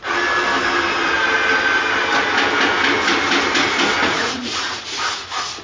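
Push broom's bristles scrubbing a corrugated metal sheet: a steady rasping hiss that breaks into quick separate strokes from about halfway.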